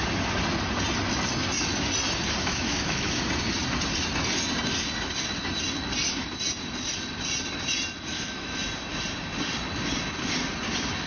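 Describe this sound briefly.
Freight cars of a manifest train rolling past at close range: a steady rumble of steel wheels on the rails.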